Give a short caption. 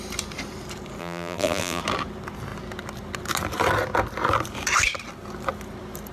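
Dog food being handled and poured into a plastic bowl: scattered clicks and rattles of the container.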